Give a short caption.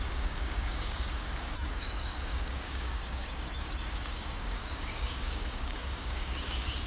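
Songbirds singing in a quiet wood.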